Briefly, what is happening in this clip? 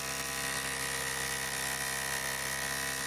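Washing-machine pump motor and an electric fan running together on a low-voltage DC rig, a steady whirring motor hum with a faint constant high whine.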